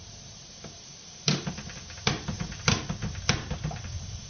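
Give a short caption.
A golf iron's clubhead tapping and knocking against a stainless-steel drip coffee maker, jabbing at its control panel and body. About a dozen sharp, irregular knocks, some in quick pairs.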